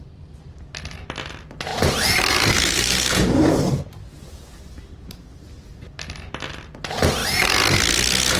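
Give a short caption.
Cordless drill driving self-drilling, self-tapping screws through plywood into a steel cabinet.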